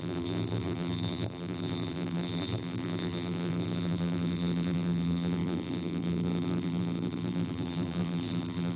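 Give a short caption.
Motorbike engine running close by, its pitch slowly wavering.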